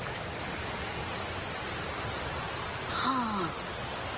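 Waterfall rushing steadily, with a brief voice about three seconds in.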